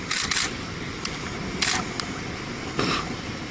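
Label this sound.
camera shutter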